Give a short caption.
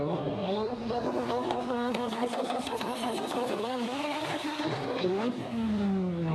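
Two modified all-wheel-drive turbo street cars revving hard.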